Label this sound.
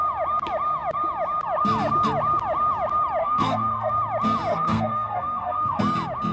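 siren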